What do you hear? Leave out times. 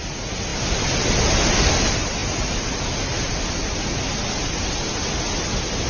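Rushing floodwater.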